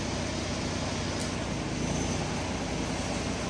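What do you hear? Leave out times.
A small engine running steadily, with a steady hiss of water spraying from a rinse hose.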